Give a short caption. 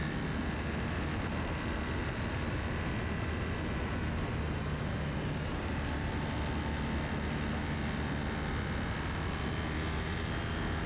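Motorcycle engine running hard through a series of bends, its pitch repeatedly rising as it revs up and falling as it comes off the throttle, over a heavy rush of wind and road noise.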